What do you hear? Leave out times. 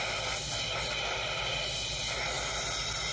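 Compressed air hissing from an air blow gun, aimed at a Toyota Prius mass airflow sensor from a distance to test whether the sensor responds.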